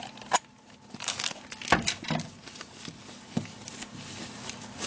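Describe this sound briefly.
Zipper of a black hard-shell sunglasses case being pulled open, amid clicks and rustles of handling the case and the sunglasses.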